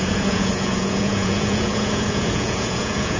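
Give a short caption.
Truck tractor engine running steadily as it tows a heavy multi-wheeled transporter.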